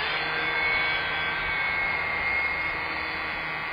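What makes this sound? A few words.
RC airplane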